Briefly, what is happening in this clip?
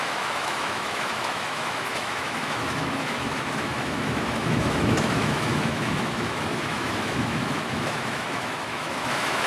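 Steady rain drumming on a corrugated metal roof, a dense even patter.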